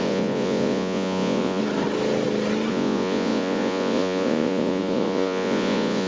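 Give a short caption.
A mud-bog truck's engine revving hard as it powers through a mud pit.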